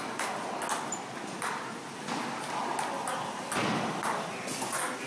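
Table-tennis ball being played back and forth: a string of short, sharp clicks at irregular spacing as it strikes the paddles and bounces off the tables.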